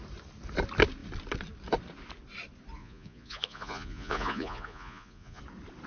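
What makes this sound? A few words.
water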